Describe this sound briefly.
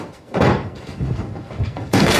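A table laid with a tea set crashing over.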